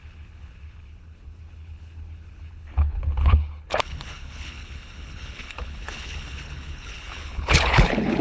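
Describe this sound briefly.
Wind rumbling on an action camera's microphone over water sloshing and splashing around a sport-fishing boat, with louder bursts of splashing as the hooked fish is fought at the surface.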